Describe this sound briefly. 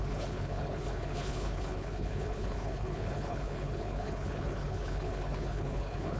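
Steady low electrical or machine hum with a few steady tones in it, unchanging throughout.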